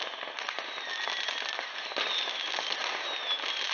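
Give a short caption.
Fireworks: a dense, continuous crackle of firecrackers and rockets with many sharp bangs.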